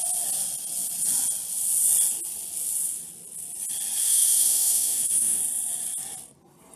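Two small brushed motor-on-axle motors of a 1/24 scale rock crawler spinning the wheels in the air under throttle, a high gear-and-motor whir that swells and eases several times. It stops for under a second about six and a half seconds in and starts again just before the end.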